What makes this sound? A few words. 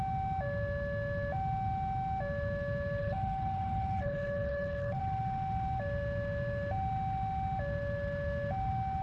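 level crossing alarm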